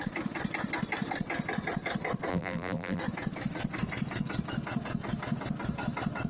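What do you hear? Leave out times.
Small Hebei tractor's engine idling steadily, with an even, rapid firing beat.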